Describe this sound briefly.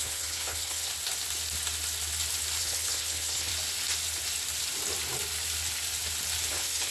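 Stir-fry sizzling steadily in hot oil in a frying pan.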